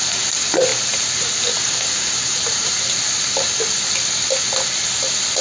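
Sliced onions frying in mustard oil in a kadhai, a steady sizzle, with a steel spatula scraping and tapping against the pan now and then; the loudest tap comes about half a second in.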